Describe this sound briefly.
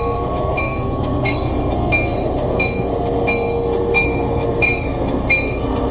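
An EMD GP7 diesel locomotive rolls slowly past at close range, its engine rumbling.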